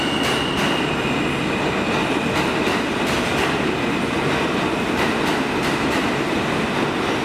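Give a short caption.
New York City Subway trains running through the tunnel: a loud, steady rumble of steel wheels on rail with scattered rail clicks.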